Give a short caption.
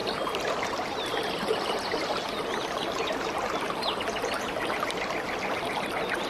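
Small waterfall and stream: water running and trickling steadily over rocks, with many small splashes.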